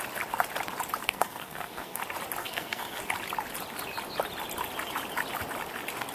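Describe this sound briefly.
Shallow water lapping and trickling at the water's edge.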